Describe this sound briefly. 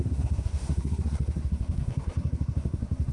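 Royal Enfield Bullet's single-cylinder four-stroke engine running with a rapid, steady thump as the motorcycle wades through a deep pond.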